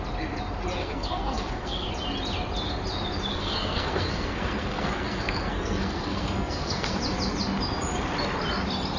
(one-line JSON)
{"title": "Heisingen, Essen, Deutschland - essen, baldeney sea, biker and skater", "date": "2014-04-12 10:00:00", "description": "Auf einem Radweg nahe des Baldeney See's. Die Klänge von Skatern und Fahrradfahrern auf betoniertem Radweg inmitten von Vogelstimmen.\nOn a bicycle track near to the Baldeney lake. The sounds of bikes and skaters passing by.\nProjekt - Stadtklang//: Hörorte - topographic field recordings and social ambiences", "latitude": "51.39", "longitude": "7.07", "altitude": "61", "timezone": "Europe/Berlin"}